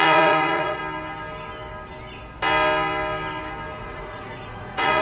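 A church bell tolling: three strikes about two and a half seconds apart, each ringing on and fading before the next.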